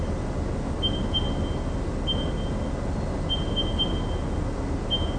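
Key-press beeps from a Haas CNC lathe control panel: about seven short, high beeps at one pitch, some in quick succession, as keys are pressed. A steady low machine hum runs underneath.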